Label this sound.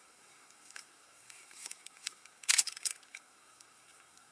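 puzzle cube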